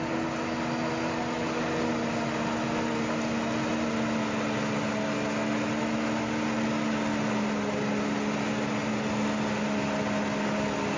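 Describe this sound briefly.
Claas Jaguar 870 forage harvester chopping maize into a silage wagon pulled by a New Holland T7 tractor, the engines running steadily with a hum that slowly drifts lower.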